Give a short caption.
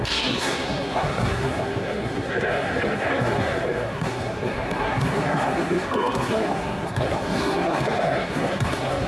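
Basketball dribbled on a gym floor, with scattered bounces and knocks under continuous background chatter and calls from players and spectators, all echoing in a large hall.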